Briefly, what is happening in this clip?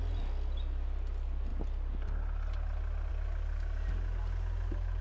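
A loud, deep, steady hum that shifts pitch a few times.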